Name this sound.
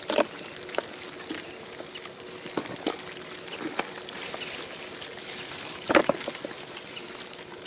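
fish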